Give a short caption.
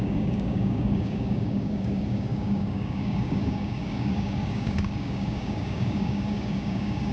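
Gas furnace running steadily, a constant hum with the rush of its fans, being test-run after a pressure-switch alarm was cleared.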